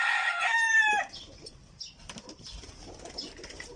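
Rooster crowing once, a loud call of about a second and a half that drops in pitch at the end. Faint small clicks follow.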